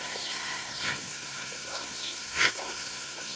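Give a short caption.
A garden hose spray hisses steadily while a dog bites and gulps at the water stream.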